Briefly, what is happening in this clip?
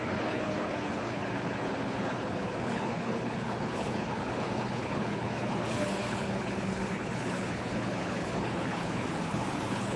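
Sirens of responding fire apparatus.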